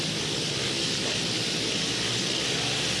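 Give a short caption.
Four 500cc single-cylinder speedway motorcycles revving together at the starting tapes.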